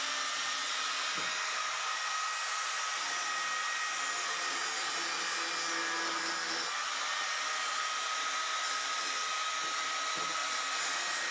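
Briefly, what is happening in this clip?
Angle grinder with a thin cut-off disc cutting a steel sheet.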